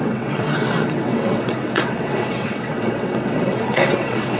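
Steady low hum of room noise, broken by two sharp clicks about two seconds apart, the second the louder.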